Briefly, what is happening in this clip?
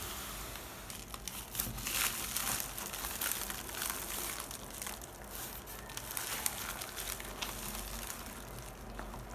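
Phone box packaging crinkling and rustling as it is handled and opened.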